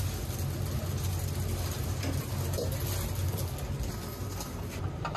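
Steady low roar of a commercial gas wok burner, with beaten egg sizzling in the oiled wok and a sharp knock about two and a half seconds in.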